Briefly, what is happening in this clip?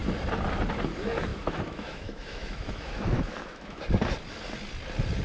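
Specialized Turbo Levo electric mountain bike ridden down a dirt trail, heard from an action camera mounted on the bike or rider. There is steady wind noise on the microphone, along with tyre and frame rattle.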